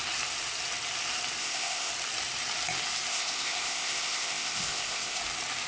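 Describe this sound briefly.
Sausages and sliced onions frying in a pan: a steady sizzle, with a few short clicks as a metal fork turns the sausages.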